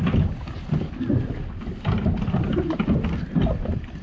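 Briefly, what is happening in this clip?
Wind buffeting the microphone in an uneven low rumble, with scattered footsteps on the wooden boards of a pier.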